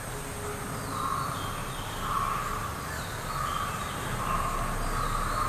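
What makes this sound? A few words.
crow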